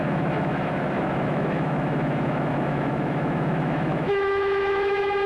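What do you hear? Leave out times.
Armstrong-Whitworth diesel-electric rail bus running with a steady engine hum.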